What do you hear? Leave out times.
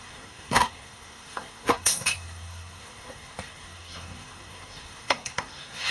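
Scattered sharp metallic clicks and clinks of the starter motor's cable and metal parts being handled as the starter motor is unbolted and worked out of a scooter engine.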